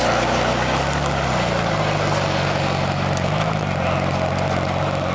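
Ferrari California's V8 engine running at low revs as the car pulls slowly away. The engine note changes about one and a half seconds in as it moves off.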